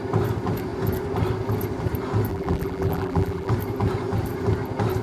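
Running on a treadmill: the steady hum of the belt and motor, with rhythmic footfall thuds on the deck about three a second and scattered rubbing clicks from the phone held in the swinging hand.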